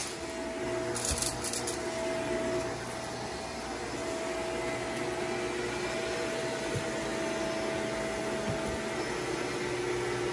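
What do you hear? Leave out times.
Corded upright vacuum cleaner running steadily while pushed over carpet, its motor hum wavering slightly as it moves. A few faint ticks sound along the way.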